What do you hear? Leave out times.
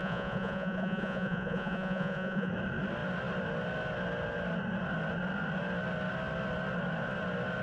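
Winged sprint car's V8 engine running on the track, picked up by a camera mounted on the car. The engine note holds fairly steady.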